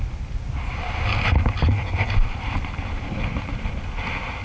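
Wind rumbling on the camera microphone, with three sharp knocks between about one and a half and two and a half seconds in, from handling close to the microphone.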